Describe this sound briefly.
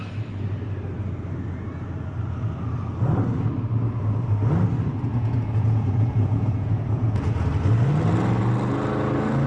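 Twin-turbo V8 Mustang drag car at full throttle down the strip, its engine pitch climbing in stages.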